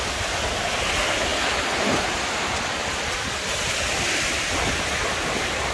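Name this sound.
sea waves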